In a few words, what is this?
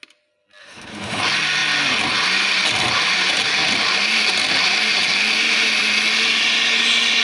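blender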